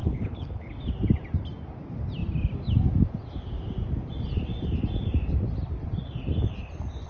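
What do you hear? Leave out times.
Small songbirds chirping over and over in short, high notes, some sliding downward, over an uneven low rumble on the microphone.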